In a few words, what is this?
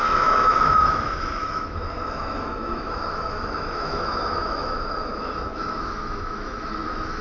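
siren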